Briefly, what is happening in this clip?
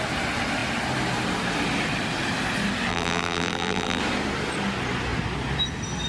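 Street traffic on wet asphalt: city buses' engines running and tyres hissing on the rain-soaked road.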